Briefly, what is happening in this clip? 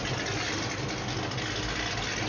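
First-generation Pontiac Firebird's V8-era engine running steadily at low speed as the car creeps along, over a steady hiss of rain and wet tyres on the boards.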